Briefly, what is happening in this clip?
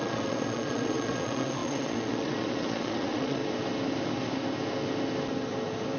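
Steady hum and hiss of a Liebherr gear-cutting machine running, with a few faint steady tones in it and no separate cutting strokes.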